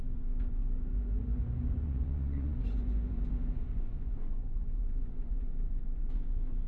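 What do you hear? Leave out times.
Bus engine running while the bus is driven, heard from the driver's position.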